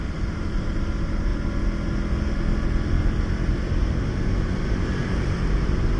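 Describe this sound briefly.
KTM Duke motorcycle engine running at a steady cruise, with low wind rumble on the microphone.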